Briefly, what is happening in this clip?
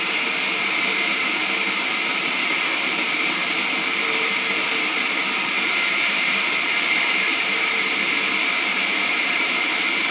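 Large horizontal band sawmill sawing lengthwise through a squared log on its carriage: a loud, steady, unbroken high noise of the blade running in the wood.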